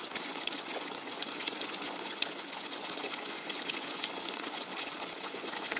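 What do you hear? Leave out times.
Rainwater dripping fast and hard: a dense, steady run of drops, with a few sharper drops standing out now and then.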